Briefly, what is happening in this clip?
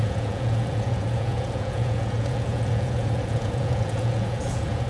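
Tomato sauce with minced chicken and chorizo simmering in a steel pan, giving scattered soft pops and ticks.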